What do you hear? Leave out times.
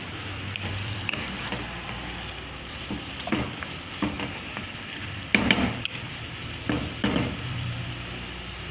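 Minced meat with onion, tomato and parsley sizzling in a frying pan while a utensil stirs it.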